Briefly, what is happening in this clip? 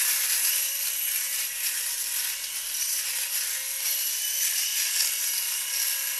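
Rotary electric shaver running steadily with a constant motor whine, its cutting noise shifting a little as the head moves over the stubble of the cheeks and chin.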